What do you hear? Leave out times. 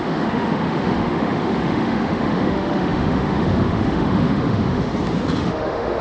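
Steady rushing noise of surf breaking on the beach mixed with wind buffeting the microphone.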